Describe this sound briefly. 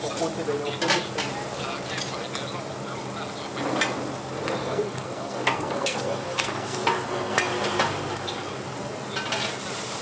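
Noodles and greens sizzling in a hot wok over a high flame, with a metal spatula scraping and clanking against the wok in quick, irregular strokes.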